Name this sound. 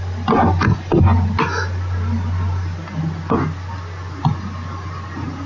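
computer mouse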